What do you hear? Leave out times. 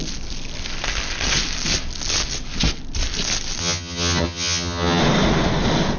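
Close crinkling and crackling as sheets of dried paint skin and bubble wrap are handled and peeled apart, running on with a few short breaks.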